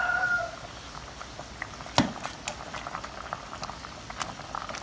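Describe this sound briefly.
Beef green curry simmering and bubbling in a stainless steel pot on a gas burner, with a steady low background sound.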